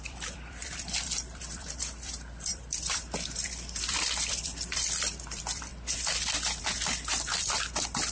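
Crawfish sliding and tumbling out of a plastic mesh basket into a metal boil pot, their shells clattering against each other and the basket in a rapid, irregular stream of clicks and crackles.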